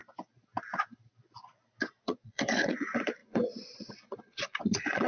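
Resin ball-jointed doll parts and a metal clamp clicking and knocking together while the head is fitted onto the doll's neck, with short rustles of handling and a sharper click about three and a half seconds in.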